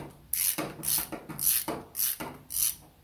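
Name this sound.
scrubbing brush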